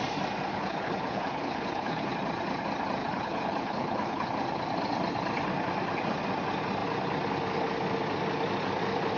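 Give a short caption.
Heavy truck's diesel engine running steadily at low revs.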